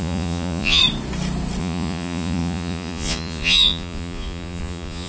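Scaly-breasted munia calls: two short, downward-curving whistled calls about three seconds apart, with a faint tick just before the second.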